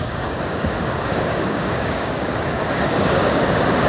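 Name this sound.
ocean waves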